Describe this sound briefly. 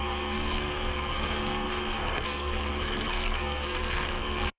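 Outboard motor on a small boat running at high speed, with water rushing past the hull.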